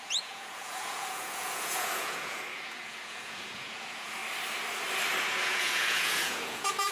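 Convoy of articulated trucks passing on a motorway: engine and tyre noise swells as a truck approaches and is loudest about five and a half seconds in. Two quick rising chirps come right at the start, and two short blasts of a truck's air horn sound near the end.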